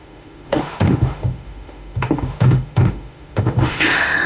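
A few light clicks and taps at irregular intervals, small objects handled on a tabletop, with a faint hiss near the end.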